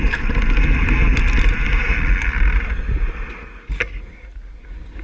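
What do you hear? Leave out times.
Downhill mountain bike ridden fast on a dirt trail, heard from a GoPro on the bike or rider: wind rushing over the microphone and tyre noise, with many small clicks and rattles from the chain and frame.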